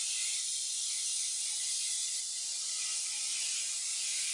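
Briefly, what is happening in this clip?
CNC plasma torch cutting sheet steel.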